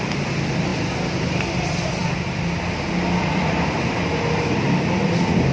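A motor vehicle engine running steadily, heard as a continuous low rumbling hum.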